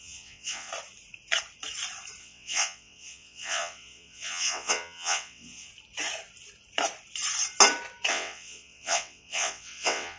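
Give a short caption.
A spatula scraping around a kadhai, stirring coarse-ground urad and moong dal flour as it roasts in ghee.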